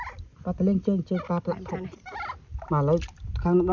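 A person's voice making short, quickly repeated 'um, um' hums at a low steady pitch, with a brief high squeak right at the start.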